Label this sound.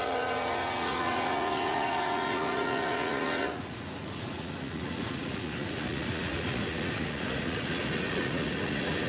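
freight train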